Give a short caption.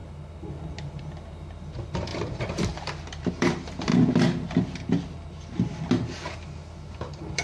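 Handling noise of unboxing: cardboard box flaps and a plastic hand-blender motor unit knocked and shuffled.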